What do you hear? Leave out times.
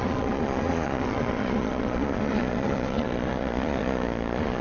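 BMW G 650 GS Sertao's single-cylinder engine running at a steady cruise.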